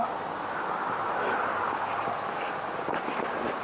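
Footsteps on a dirt and moss path, a couple of soft steps about three seconds in, over a steady faint outdoor hiss.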